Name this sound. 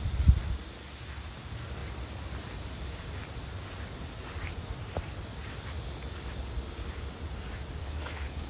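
insects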